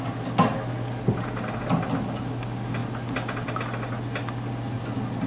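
Scattered soft clicks and ticks of a budgerigar's beak and feet on its cage perches and bars, with a short run of quick fine ticks about three and a half seconds in, over a steady low hum.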